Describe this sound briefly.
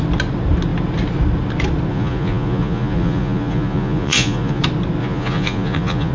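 Sharp plastic clicks at irregular intervals as the flex-cable connectors on a plasma TV's upper buffer board are pressed and snapped into place by hand.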